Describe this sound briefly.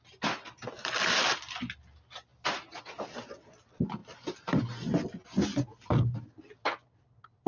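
Cardboard shipping box being opened and unpacked by hand.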